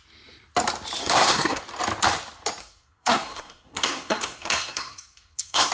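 Metal hand tools clinking and clattering as they are handled, set down and rummaged through, in several clusters of sharp clicks with short pauses between them.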